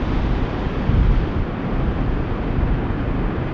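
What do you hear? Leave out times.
Steady roar of breaking ocean surf, with wind rumbling and buffeting on the microphone.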